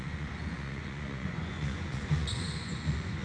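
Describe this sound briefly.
Volleyball being struck during serve-receive drills.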